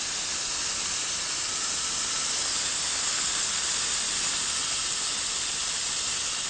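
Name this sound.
frying burger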